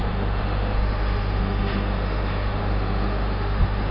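Steady electrical mains hum over a low hiss, with a few faint ticks and a short low thump near the end.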